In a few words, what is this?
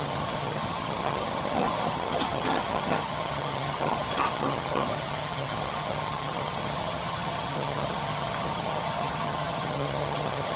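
nuts and tools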